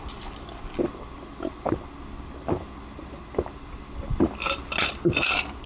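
A plastic takeaway tray and plastic spoon being handled: light scattered clicks and taps, then a run of louder plastic clatters and crinkles near the end.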